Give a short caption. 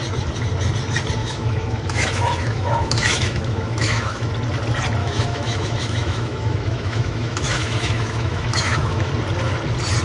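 Thickened sauce simmering in a metal wok while a spatula stirs it, with frequent short clicks and scrapes of the spatula against the pan, over a steady low hum.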